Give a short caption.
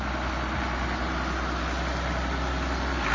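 Case 970 tractor engine running steadily as the tractor drives slowly with its loader bucket raised, with a few short clicks over it.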